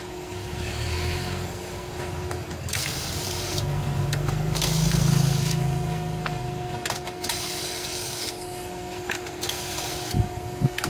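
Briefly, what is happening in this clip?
Corded electric screwdriver whirring in short bursts as it backs out laptop bottom-cover screws, with clicks and taps of the bit, screws and plastic case between runs. A steady hum sits underneath.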